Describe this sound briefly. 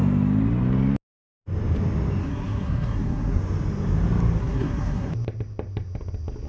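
2016 Mini Cooper S's turbocharged four-cylinder through an Armytrix valvetronic performance exhaust. It is first heard accelerating from inside a moving car, the note climbing.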